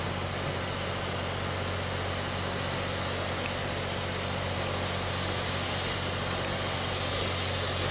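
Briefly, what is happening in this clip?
Steam locomotive turning slowly on a turntable: a steady low mechanical hum.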